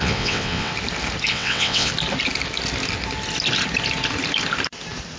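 Milky vaccine water poured from a plastic jug into a plastic funnel, splashing and trickling down into a large plastic water bottle, with two brief dropouts.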